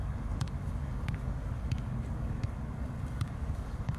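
A football being kicked back and forth in one-touch passes between two players: seven sharp thuds of boot on ball, about one every two-thirds of a second.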